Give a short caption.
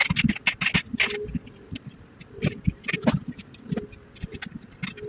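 Metal bed frame being assembled by hand: scattered clicks, taps and knocks of steel frame parts and bolts.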